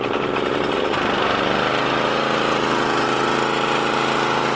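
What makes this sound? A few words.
lawn mower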